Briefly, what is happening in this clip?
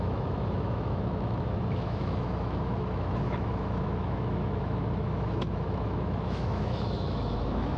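Semi-truck's diesel engine running steadily, heard from inside the cab while driving on a dirt road, with road rumble and a few faint clicks.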